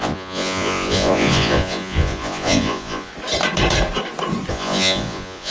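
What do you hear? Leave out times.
Aluminium extension ladder being climbed down: irregular metallic knocks and clanks of hands and shoes on the rungs.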